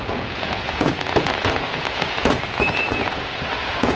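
Aerial fireworks bursting: separate sharp bangs, the loudest about a second in, midway and near the end, over a steady crackle from the sparkling stars.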